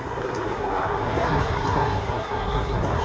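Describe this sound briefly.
Diesel train engines running at a distance: a steady drone that swells and shifts in pitch several times.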